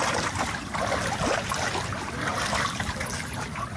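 Shallow water sloshing, splashing and trickling around a man's legs and hands as he holds a tarpon in the water and lets it go, with a few short splashes.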